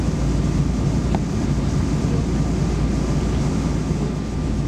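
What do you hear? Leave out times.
Steady cabin noise inside a Boeing 777-200ER taxiing after landing: a low rumble of the idling engines and rolling wheels, with a faint steady whine above it.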